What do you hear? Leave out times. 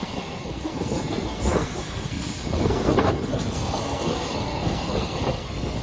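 Loaded container wagons of a freight train rolling past.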